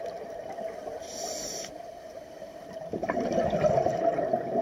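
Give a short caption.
Scuba diver breathing through a regulator underwater: three louder rushes of exhaled bubbles, with short hisses in between, over a steady low hum.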